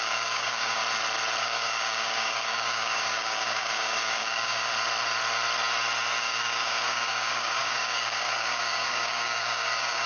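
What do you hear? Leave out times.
Small glow-fuel engine of a Tamiya TGX 1/8 nitro RC car running with a steady high-pitched whine.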